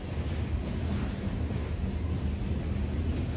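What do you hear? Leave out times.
Loaded coal hopper cars of a freight train rolling past on the rails: a steady low rumble of wheels and cars.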